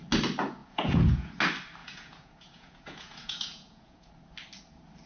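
Sliding glass patio door handled in its frame: a few separate clunks and taps as it is pulled up and shifted by hand, with quiet gaps between.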